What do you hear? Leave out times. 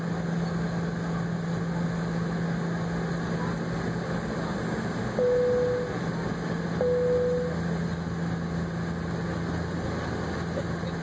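Cabin noise of a Boeing 717 taxiing, heard from a window seat.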